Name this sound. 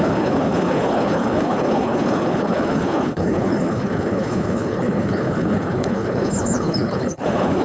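river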